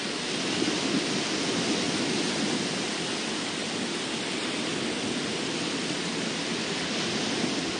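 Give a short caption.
Steady, even rushing noise with no distinct events, like a hiss bed.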